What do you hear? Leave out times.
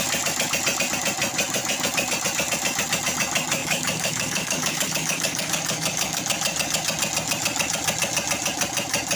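A TVS XL Super moped's single-cylinder two-stroke engine, converted to run on compressed air, running with a rapid, even chuffing of air-exhaust puffs.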